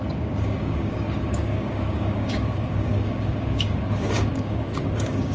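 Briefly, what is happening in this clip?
Chopsticks clicking and tapping against a bowl as they stir a bowl of noodles, with wet squishing of the noodles, over a steady low hum.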